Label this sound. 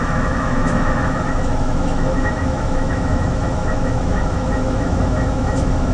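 tram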